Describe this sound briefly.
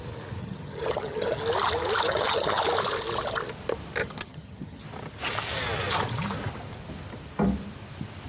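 Water splashing and gurgling in two bursts.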